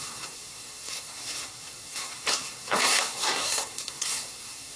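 Paper handling: a page of the picture-test easel being turned, a short run of rustles and clicks that is loudest about three seconds in.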